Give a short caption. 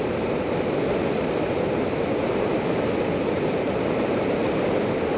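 Steady rush of wind noise over a handlebar-mounted camera's microphone as a road bike descends at speed.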